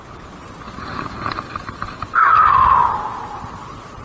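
A man's loud, breathy exhale, like a sigh, falling in pitch over about a second, a little past halfway through, after a few faint clicks of handling.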